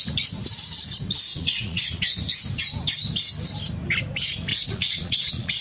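Baby macaque screaming in distress: a rapid string of short, shrill cries, about four a second, that stops near the end.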